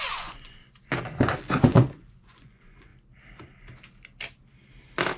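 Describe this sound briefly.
Cordless electric screwdriver spinning out a bolt from an RC truck's rear end.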